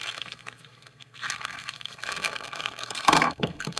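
Vacuum-sealed plastic meat packaging crinkling in spells as gloved hands peel it open and pull a raw tri-tip out, with one louder sudden sound about three seconds in.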